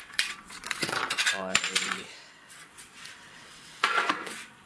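Light metallic clinks and short handling noises as small metal parts of a model truck chassis are moved about by hand.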